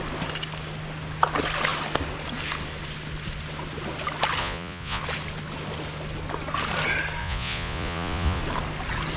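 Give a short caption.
Shovel digging wet sand out of a water-filled trench: repeated scrapes and splashy scoops of sand and water.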